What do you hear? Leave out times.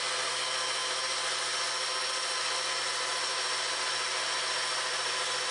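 Electric chainsaw mill on automatic feed ripping lengthwise through a log.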